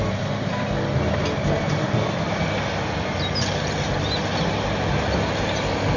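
Large crawler bulldozer's diesel engine running hard, with a steady heavy noise, as it pushes a load of dirt with its blade.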